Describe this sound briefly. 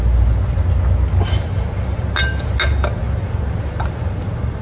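Steel timing chain and cam sprocket of an LS engine clinking as the sprocket is worked onto the camshaft.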